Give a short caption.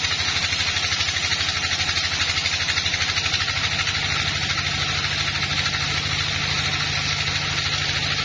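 Log band sawmill running steadily while sawing a teak log, a constant low machine hum.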